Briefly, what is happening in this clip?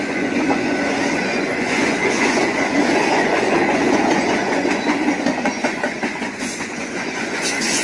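Canadian Pacific freight train of covered hopper and tank cars rolling past at a grade crossing, with wheels clattering over the rail joints and a steady high wheel squeal.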